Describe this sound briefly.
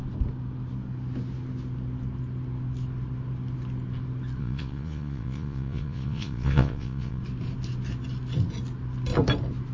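Knife cutting along a Korean rockfish to take off a fillet, with small scrapes and clicks. Beneath it runs a steady low mechanical hum. Several sharp knocks come.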